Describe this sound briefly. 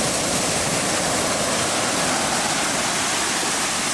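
Ocean surf washing onto a beach in long swells of rushing noise.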